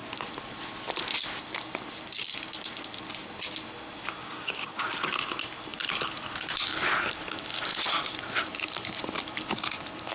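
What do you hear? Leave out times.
Shetland Sheepdog puppy chewing a large rawhide bone: irregular crackling, crunching and tearing of the hide between its teeth, coming in quick runs of clicks with short pauses between.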